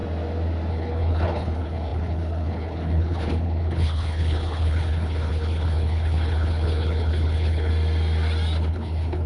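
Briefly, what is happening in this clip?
Bobcat S300 skid steer's diesel engine running steadily under hydraulic load as its grapple saw handles logs, with scattered knocks of logs.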